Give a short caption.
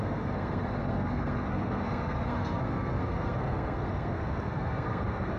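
Steady city traffic noise.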